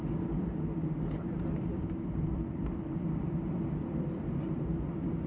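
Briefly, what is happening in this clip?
Airbus A319 cabin noise while taxiing, heard inside the cabin: a steady hum from the engines at taxi power over a low rumble.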